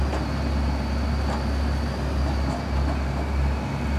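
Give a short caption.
Kobelco TLK 860 backhoe loader's diesel engine running steadily while the backhoe boom and bucket are worked, with a steady high whine over the engine.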